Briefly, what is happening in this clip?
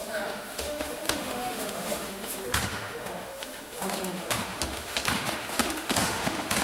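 Basketball game in a large sports hall: the ball bouncing on the court floor and players' voices.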